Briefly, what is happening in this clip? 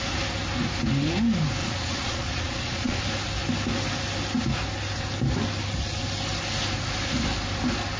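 Mung bean sprouts and glass noodles sizzling in a hot nonstick frying pan as they are stirred and tossed with a wooden spatula. A steady frying hiss runs under scattered short scrapes and knocks of the spatula against the pan.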